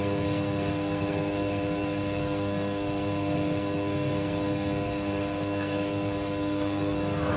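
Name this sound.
electrical hum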